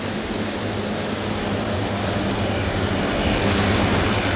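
Outboard motor running steadily under a rushing hiss of water and wind, getting a little louder near the end.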